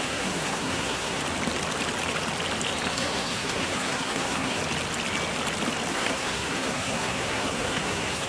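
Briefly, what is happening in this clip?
Running water.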